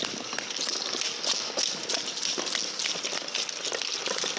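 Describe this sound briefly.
Plastic wheelie bin being rolled on its wheels over rough concrete, a dense, irregular rattling clatter.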